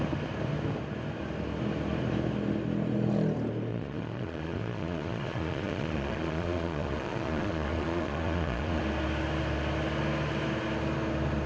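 Old Mitsubishi L300 pickup's engine running steadily while it pulls a really heavy, overloaded cargo, heard from inside the cab. The engine note changes about three seconds in.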